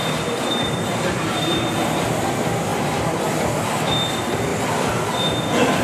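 A pack of Kyosho Mini-Z 1:28 electric RC cars racing on a mat track: a steady whir of small electric motors and tyres. Short high beeps sound several times over it.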